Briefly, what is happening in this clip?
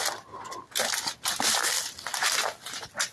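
Footsteps crunching on loose gravel ballast.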